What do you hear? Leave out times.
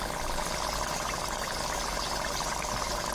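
Hot oil in an electric deep fryer sizzling and bubbling around a frying spring roll: a steady crackling hiss of many tiny pops.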